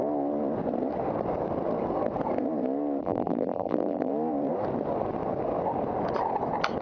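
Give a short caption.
A 250-class dirt bike engine running under constant throttle changes, its pitch rising and falling again and again, with a few sharp clicks.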